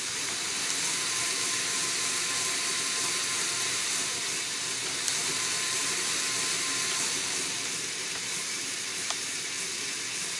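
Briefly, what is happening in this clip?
A click.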